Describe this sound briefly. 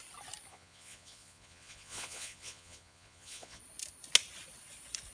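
Dry wood cracking in a series of sharp single snaps as sticks are broken and split by hand.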